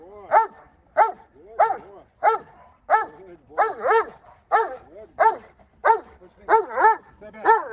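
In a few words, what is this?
dog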